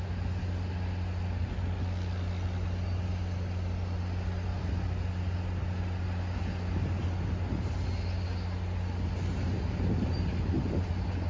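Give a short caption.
CSX diesel freight locomotives running with a steady low drone as the train rolls slowly toward and alongside.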